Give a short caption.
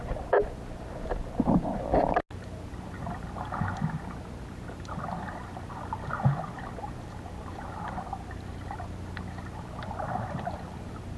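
Muffled underwater sound picked up by a camera held below the surface on a reef.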